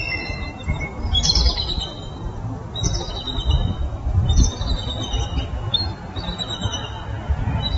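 Eagles calling: repeated bouts of high, thin chittering notes, several birds calling back and forth, over a low rumble.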